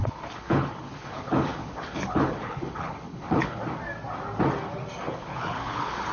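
Kitchen knife trimming bananas on a wooden chopping board: a sharp knock right at the start, then five short knocks about a second apart.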